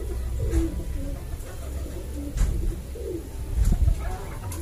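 A dove cooing faintly in the background, a series of short low coos, with a few soft clicks over a steady low hum.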